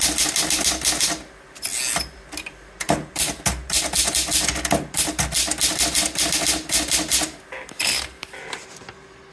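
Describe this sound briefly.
Royal Portable Model A manual typewriter being typed on: three long runs of rapid key strikes, the typebars clacking against the platen, with short pauses between them where a new line is started. A few scattered clicks come first as the paper is fed in.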